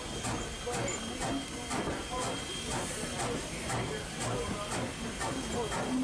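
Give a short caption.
Canadian National 89, a 2-6-0 steam locomotive standing still.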